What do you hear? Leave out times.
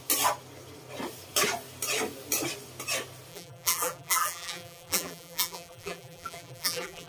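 A metal spoon stirring and scraping through a thick chicken gizzard masala in a steel wok, clinking against the pan, over a faint sizzle.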